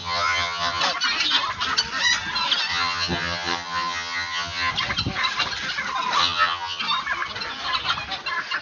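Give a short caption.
A mixed flock of farmyard poultry (chickens, turkeys, geese and ducks) calling over one another at feeding time, a dense, unbroken babble of clucks, gobbles and honks, with many short clicks among the calls.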